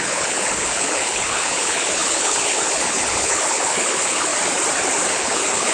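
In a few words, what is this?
waterfall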